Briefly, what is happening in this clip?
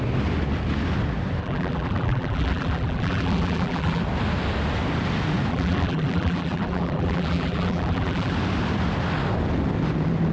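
Freefall wind rushing over a skydiver's camera microphone, loud and steady, with a low buffeting rumble.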